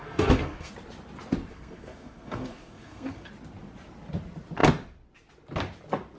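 Doors being shut: a clunk shortly after the start, a few lighter knocks, then the loudest slam about four and a half seconds in as the Jeep Wrangler's door closes, followed by two more knocks.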